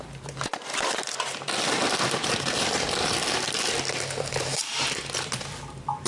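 Plastic bag crinkling and rustling as it is handled, with sharp clicks and knocks about half a second in and again near the end.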